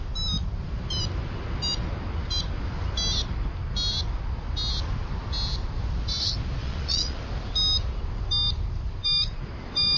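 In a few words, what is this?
variometer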